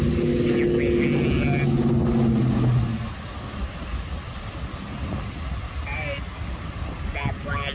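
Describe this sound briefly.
Ford Explorer SUV engine running as the vehicle moves off.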